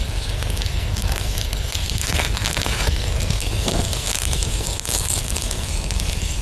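Small open fire of dry twigs crackling, with irregular sharp pops over a steady hiss, the pops coming thicker from about a second in.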